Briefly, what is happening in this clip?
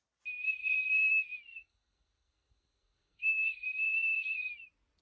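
A small plastic whistle held in a golden retriever's mouth, blown in two long, steady, shrill blasts with a pause between them, each ending in a brief upward flick.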